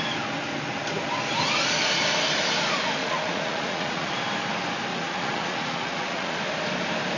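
Robot arm of an automated lab workcell whining as its motors speed up and slow down, the pitch rising and then falling with each move, over a steady hum of running lab equipment. The largest move comes about one and a half seconds in and lasts about a second and a half.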